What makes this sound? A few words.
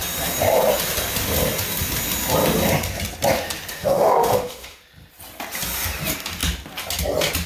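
dog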